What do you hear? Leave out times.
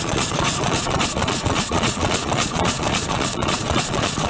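Vintage Japanese single-cylinder kerosene stationary engine with twin spoked flywheels, running steadily with a rapid, even beat of firing strokes.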